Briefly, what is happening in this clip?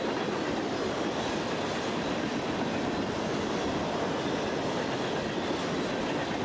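A long string of freight-train tank cars rolling past: steady, loud noise of steel wheels running on the rails, with no break.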